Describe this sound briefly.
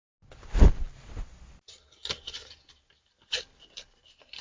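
Paper banknotes rustling and flicking as they are taken out of a wallet and counted by hand.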